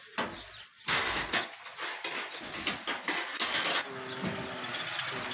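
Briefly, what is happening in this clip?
Goods being handled at a shop counter.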